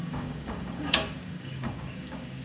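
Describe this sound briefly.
Oil sizzling as sliced onion, whole dried red chillies, curry leaves and cumin fry for a tadka in an aluminium karahi, with a spoon stirring and scraping through it. The spoon clicks on the pan now and then, with a few sharper knocks against the metal.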